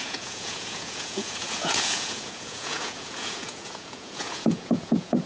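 A knife blade hacking at a tree trunk: a quick run of four or five sharp knocks in under a second near the end. A brief rustle comes about one and a half seconds in.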